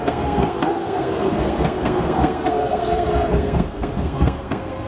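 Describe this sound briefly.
Hanshin 5500-series renovated electric local train (car 5507) running into the station: repeated clicks and clatter of its wheels over rail joints and points under a steady rumble, with a whine from its electric drive that drifts in pitch.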